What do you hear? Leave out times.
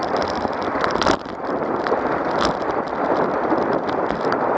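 Steady rushing noise of a bicycle ride on a paved trail: wind on the microphone and tyres rolling on asphalt.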